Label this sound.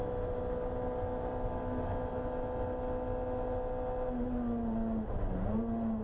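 car engine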